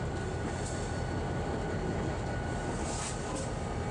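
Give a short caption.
Diesel locomotive heard from inside its cab while moving: a steady heavy rumble with wheel-on-rail clatter and scattered knocks.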